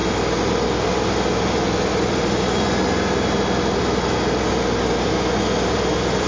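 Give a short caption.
LS MT342 compact tractor's diesel engine running steadily while its front loader lowers a heavy, water-filled IBC tote.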